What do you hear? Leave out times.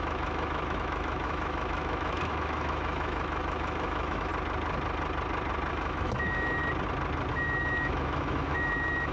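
Tractor engine running steadily.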